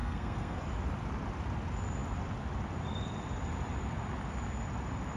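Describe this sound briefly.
Outdoor street ambience: a steady rumble of road traffic.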